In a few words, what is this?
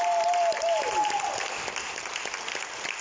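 applause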